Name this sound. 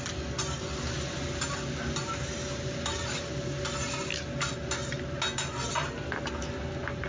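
spatula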